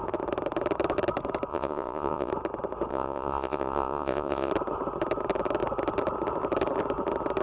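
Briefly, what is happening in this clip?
Small motorcycle engine running steadily while riding at cruising speed, with wind and road rumble on the bike-mounted microphone.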